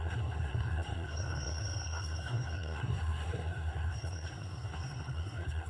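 HO scale model freight train of covered hoppers rolling along the track, a steady low rumble of metal wheels on rail with a few faint clicks. A thin, high wheel squeal comes in twice, for a second or so each time.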